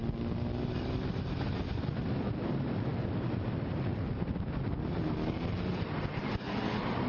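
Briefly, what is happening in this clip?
Drift car's engine running hard at high revs, the pitch climbing several times as it is revved through a tandem drift, over a constant rush of tyre and wind noise picked up by a bonnet-mounted camera.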